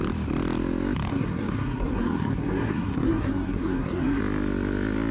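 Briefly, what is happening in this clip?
Dirt bike engine running hard on a trail ride, its revs rising and falling again and again as the throttle is worked, over a steady rushing noise.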